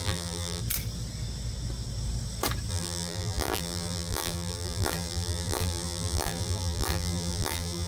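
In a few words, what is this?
knife on wood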